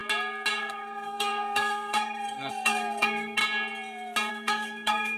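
A brass plate gong (ghanta) struck in a steady rhythm, about three ringing strokes a second. Steady held tones sound underneath, and a long, slowly falling note fades out a little past three and a half seconds in.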